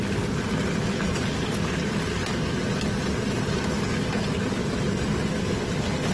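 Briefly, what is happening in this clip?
Potato fries deep-frying in hot oil in a saucepan: a steady bubbling sizzle, with a few sharp clicks now and then. The fries are nearly cooked.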